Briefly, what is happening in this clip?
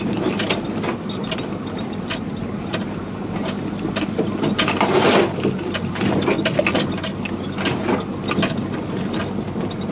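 Vehicle engine running slowly, heard from inside the cab, with frequent rattles, knocks and jangling as it bumps over a rough, overgrown dirt track and brush scrapes along its sides.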